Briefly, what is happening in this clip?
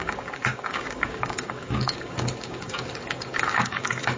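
Precision screwdriver working screws out of a plastic toy gun casing: a run of irregular light clicks and ticks of metal on hard plastic, with small plastic parts and screws clicking against the table.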